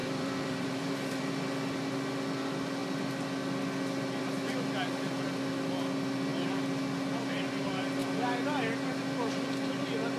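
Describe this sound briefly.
Heavy construction machinery's diesel engine running at a steady speed, a constant hum; faint voices in the background.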